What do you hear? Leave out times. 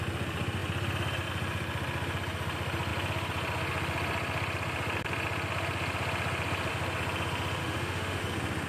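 Honda PCX 160 scooter's single-cylinder engine running steadily with a rhythmic chopping sound likened to a helicopter. This is a reported issue with this engine, one to have checked under warranty.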